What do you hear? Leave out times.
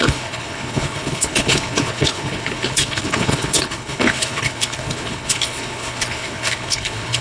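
Irregular sharp metallic clicks and snaps as spot-welded nickel tabs are pried and broken off the ends of 18650 lithium-ion cells, with scattered clinks of cells and the plastic cell holder being handled.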